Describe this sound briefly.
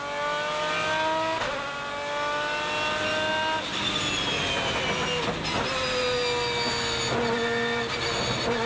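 Lamborghini Murciélago 670 R-SV GT1's 6.5-litre V12 heard from inside the cockpit at full throttle.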